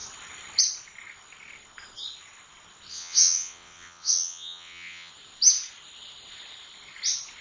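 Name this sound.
bird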